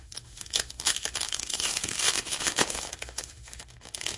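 Plastic trading-card pack wrapper crinkling and crackling as it is torn open by hand, most intense for a few seconds in the middle.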